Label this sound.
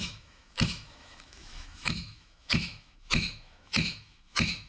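strikes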